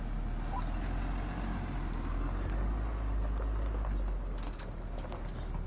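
Motorhome engine running low and steady as the rig creeps forward towing a Jeep, with gravel crunching in the last couple of seconds.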